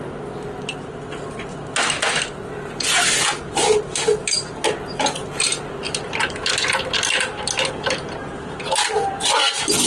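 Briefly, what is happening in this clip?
Thin steel sheet clanking and rattling as it is rolled into a muffler shell on a slip roll, in sharp irregular clanks over a low steady hum.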